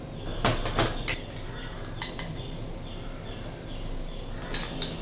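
Steel spoon clinking against a steel mixing bowl as spoonfuls of flour and cumin seeds are tipped in: a quick run of light taps about half a second in, then a pair of taps twice more.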